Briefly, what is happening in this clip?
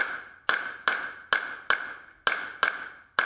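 Ten pistol shots fired as five double taps.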